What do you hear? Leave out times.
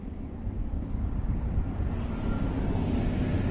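Pacific National NR-class diesel-electric locomotive at the head of a slow freight train, its engine rumble growing louder as it approaches and draws alongside.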